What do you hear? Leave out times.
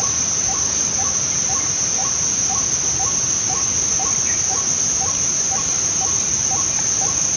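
Steady, high-pitched insect chorus.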